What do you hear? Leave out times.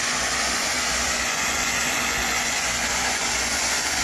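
Freedom Fireworks Vesuvius consumer ground fountain spraying sparks with a steady, loud hiss.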